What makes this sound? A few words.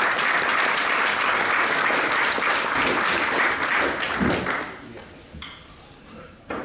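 applause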